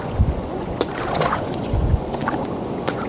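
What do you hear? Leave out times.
Shallow river water splashing and trickling.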